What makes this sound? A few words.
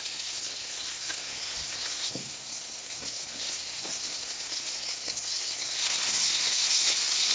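frying pan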